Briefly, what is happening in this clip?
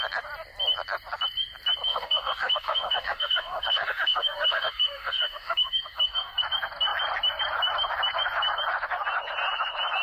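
A chorus of many frogs calling at once, with a steady high trill above the lower calls.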